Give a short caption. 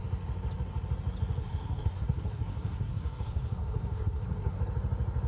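Motorcycle engine running steadily, its even low drone unchanged throughout.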